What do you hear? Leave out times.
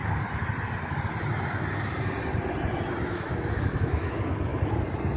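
Road traffic.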